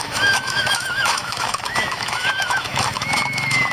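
Horses' hooves clip-clopping steadily as mounted riders pass. Several high, wavering calls are heard over the hoofbeats, one longer and steadier near the end.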